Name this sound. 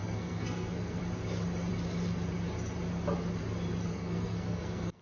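machine hum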